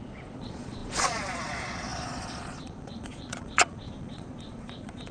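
A cast with a fishing rod: a swish about a second in, then the reel's spool whining as line pays out, falling in pitch and fading over nearly two seconds. A single sharp click comes near the four-second mark.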